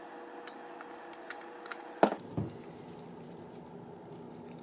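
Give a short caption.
Small screws being tightened down on an X-class drone frame by hand: scattered light clicks and ticks of the tool and parts, over a steady hum.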